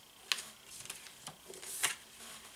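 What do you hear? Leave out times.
Tarot cards being handled and laid down on a cloth-covered table: a few separate soft taps and slides.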